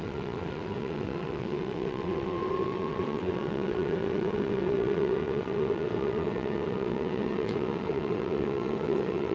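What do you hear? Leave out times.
Elevated metro train running, heard from inside the passenger car: a steady rumble of wheels and running gear with faint whining tones that drift up and down in pitch.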